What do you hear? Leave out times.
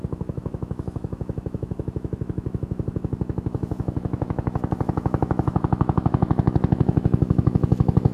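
Bell UH-1 Huey helicopter's two-blade main rotor beating out its rapid, even 'whop', growing steadily louder.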